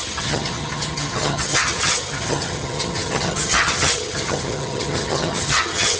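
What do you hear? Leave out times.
Rotary premade-bag packaging machine running as it fills microwave popcorn bags: a steady mechanical hum with frequent short, sharp hisses of compressed air and clicks from its pneumatic actuators, repeating in a regular working cycle.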